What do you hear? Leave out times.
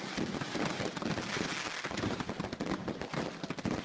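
Consumer ground fireworks, spark fountains and firecrackers, crackling and popping in a dense, unbroken stream of rapid sharp cracks.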